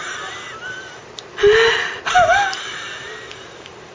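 A woman laughing helplessly in breathy gasps and wheezes, with two short, loud, high-pitched squeals near the middle.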